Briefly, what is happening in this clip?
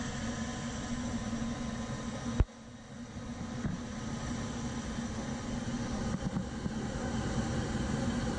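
Goodman gas furnace running with its burners lit on a new gas valve: a steady hum from the draft inducer motor and burners.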